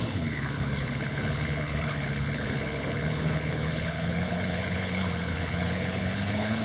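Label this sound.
rock buggy engine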